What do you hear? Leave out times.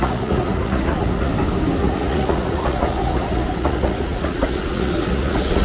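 A train passing on the adjacent railway line.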